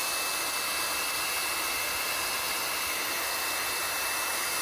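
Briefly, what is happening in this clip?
Handheld hair dryer coming on abruptly and running, a steady rush of blowing air with a thin, steady high whine.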